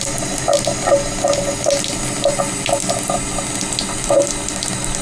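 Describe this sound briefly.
Tap water running into a shallow photographic tray, splashing over a chemigram print as it is washed after fixing.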